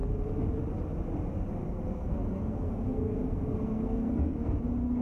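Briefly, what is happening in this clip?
JR West 201 series electric train heard from inside its motor car.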